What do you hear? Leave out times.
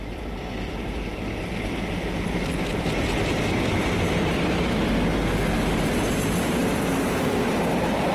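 Colas Rail Class 56 diesel locomotive.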